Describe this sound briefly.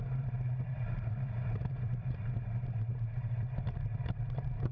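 Arctic Cat Wildcat Sport side-by-side's engine running steadily as it drives along a dirt trail, heard from inside the cab, its pitch rising and dipping slightly.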